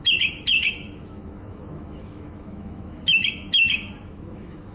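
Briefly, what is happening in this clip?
Sooty-headed bulbul (kutilang) singing.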